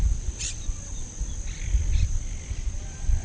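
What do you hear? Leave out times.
Outdoor ambience at a pond's edge: a low rumble on the microphone under a steady high-pitched drone, with a few faint bird calls. Nothing stands out from the eel slipping back into the water.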